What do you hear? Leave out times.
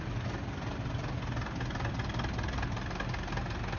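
HMT 5911 tractor's stock diesel engine running steadily at low revs as the tractor drives slowly, a deep rumble with a knocking beat.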